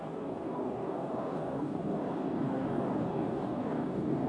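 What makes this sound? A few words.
engine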